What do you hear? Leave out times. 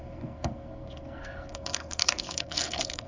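A foil trading-card pack being torn open.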